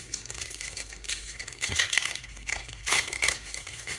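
Foil wrapper of a Pokémon trading card booster pack crinkling as it is handled and opened by hand: irregular crackling, with louder bursts about two and three seconds in.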